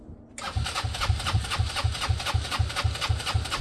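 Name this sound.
scooter engine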